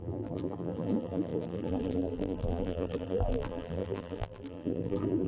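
Underwater ambience: a steady low wash of water with many scattered sharp clicks, several a second.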